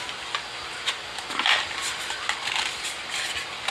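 Plastic slide cover of an Inateck FE2007 2.5-inch drive enclosure being pushed shut by hand: faint handling ticks and one sharp click about one and a half seconds in as the cover goes home.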